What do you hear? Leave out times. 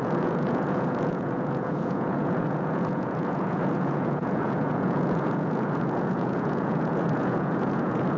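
Steady loud roar of rushing whitewater.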